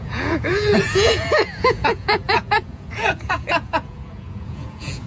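A person laughing in a run of quick bursts that rise and fall in pitch, over the low rumble of a track-guided kids' ride car moving along.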